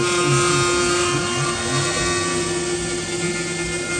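Desktop CNC router milling a pocket into a solid wood block: the spindle runs with a steady whine while the end mill cuts with a dense hiss. Beneath it the axis motors hum in a tone that glides down and back up about once a second as the cutter traces back and forth.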